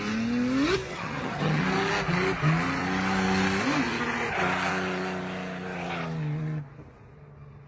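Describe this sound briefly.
A drift car's engine revving up and down, with its tyres squealing through a sideways slide.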